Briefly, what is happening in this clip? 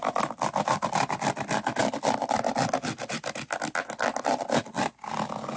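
Diamond-painting pen scraped and tapped over the rows of faceted resin drills on a finished canvas.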